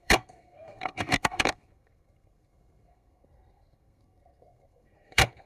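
Spring-powered VSR-10 bolt-action airsoft sniper rifle: a sharp shot about a third of a second in, then a quick run of clicks as the bolt is worked, and a second sharp shot near the end.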